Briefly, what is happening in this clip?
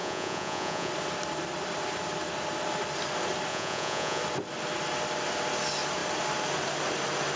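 Steady cabin noise inside a Boeing 787-10 rolling out on the runway after touchdown: an even rush of air and engine noise with a few faint steady hums.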